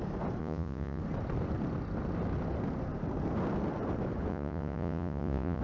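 Wind buffeting the action camera's built-in microphone on a moving motorcycle, a loud, steady rumble with the bike's engine and road noise mixed in underneath.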